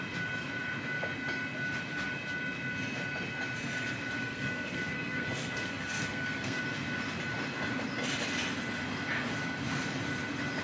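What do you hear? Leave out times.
Double-stack intermodal freight train's well cars rolling steadily past, wheels clacking over the rail joints under a continuous rumble. A steady high-pitched tone runs underneath.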